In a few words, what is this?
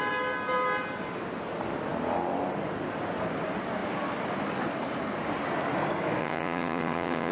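traffic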